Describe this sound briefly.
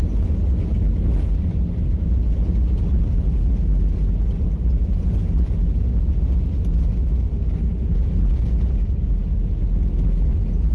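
Airliner's jet engines and rolling rumble heard from inside the cabin as the plane moves along the runway.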